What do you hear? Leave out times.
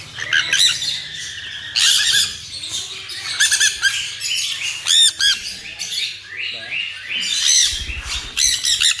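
Many captive exotic birds in an aviary squawking and chirping, short shrill calls overlapping one after another.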